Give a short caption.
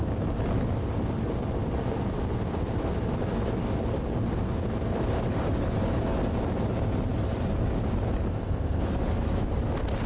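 Motorboat running at speed across open water: steady wind noise on the microphone over the rush of the engine and the water off the hull.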